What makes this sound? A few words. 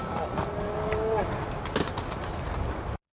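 outdoor ambience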